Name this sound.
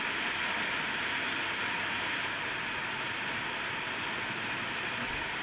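waterfall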